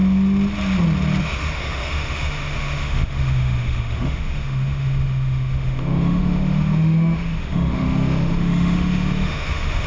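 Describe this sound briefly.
Lotus Elise S four-cylinder engine with a sport exhaust, pulling hard several times with the revs climbing and dropping back at each gear change, with stretches of steady cruising in between. Heavy wind and road rumble on the side-mounted camera's microphone.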